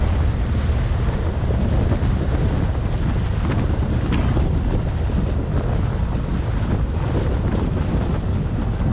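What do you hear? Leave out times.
Wind buffeting the microphone over a steady low rumble.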